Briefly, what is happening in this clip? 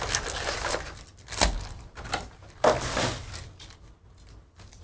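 Foil-wrapped trading card packs rustling and tapping as they are pulled from a cardboard hobby box and set down in stacks on a mat. A soft rustle comes first.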